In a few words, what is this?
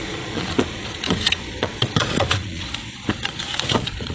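hand tool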